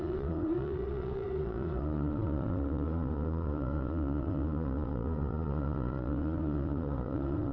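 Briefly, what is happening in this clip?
Non-wing micro sprint car's 600cc motorcycle engine running at high revs, its pitch wavering quickly up and down with the throttle.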